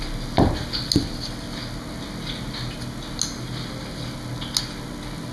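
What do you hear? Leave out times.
Handling noise from a Shakespeare 2052 spinning reel being taken apart by hand.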